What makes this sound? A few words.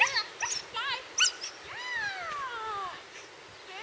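dog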